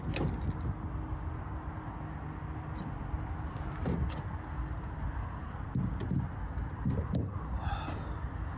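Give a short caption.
Tesla Supercharger connector and cable being handled and plugged into a Tesla's charge port: a run of clicks and knocks.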